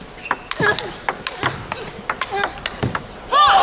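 Table tennis rally: a plastic ball clicking off the rackets and bouncing on the table in quick alternating strikes for about three seconds. The last shot clips the top of the net and drops in. Near the end a man's voice exclaims.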